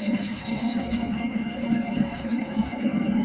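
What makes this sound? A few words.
scrubbing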